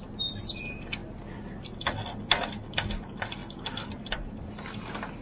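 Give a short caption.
Irregular small clicks and taps of hands working a VHF antenna's cable connector and small mounting hardware at an aluminium masthead.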